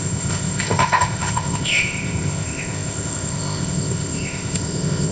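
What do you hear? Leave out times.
Outdoor ambience: a steady low hum and a steady high whine.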